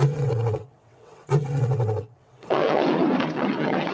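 Male lion roaring: two short, low grunting calls about a second apart, then a longer, rougher call from about two and a half seconds in.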